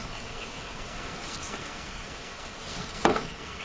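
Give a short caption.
Knife scoring a large fish.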